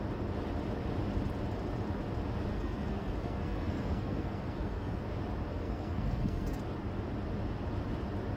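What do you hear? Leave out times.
Steady road noise inside a car cruising at highway speed: tyre and road rumble with a low drone, unchanging throughout.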